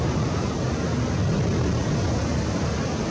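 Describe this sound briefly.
Jet engines of a distant twin-engine Delta airliner climbing out after takeoff: a steady, low rumble.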